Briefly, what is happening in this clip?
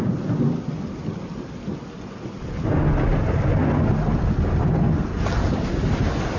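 Thunderstorm ambience.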